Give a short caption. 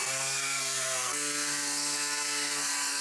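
A power tool runs loud and steady, its pitch shifting as it works.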